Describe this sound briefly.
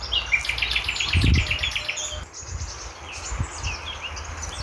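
Several small birds chirping and trilling in short, high calls scattered throughout, over a steady low rumble with a few louder low thumps.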